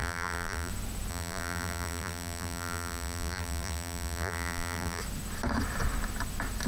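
Small clicks and taps of craft pieces being handled and set down on a tabletop, with one louder knock about three-quarters of the way through.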